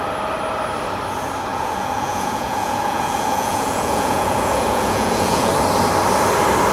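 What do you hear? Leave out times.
Inside a Kawasaki C751B metro train running through an underground tunnel.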